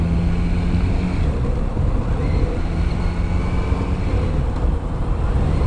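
Kawasaki Z900RS inline-four engine running at a steady cruising pace, with wind noise over the microphone. The steady engine note falls away briefly about a second in and comes back about a second later.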